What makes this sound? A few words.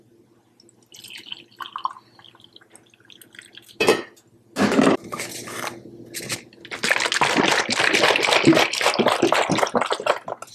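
glass mug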